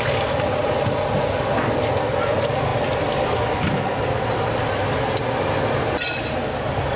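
A steady low hum and rush of machine-like noise, with a single short ringing clink about five and a half seconds in.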